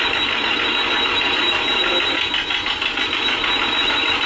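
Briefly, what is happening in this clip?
A 1947 John Deere D's two-cylinder engine, converted to LP, popping steadily under the load of belt-driving a threshing machine. The Keck-Gonnerman thresher clatters along with it in a fast, even rhythm.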